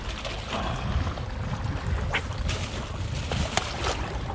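Wind buffeting the camera microphone over sea water washing against rocks, a steady low rumble and hiss. A few sharp clicks fall about halfway through and near the end.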